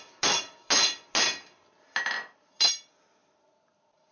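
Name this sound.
hammer on anvil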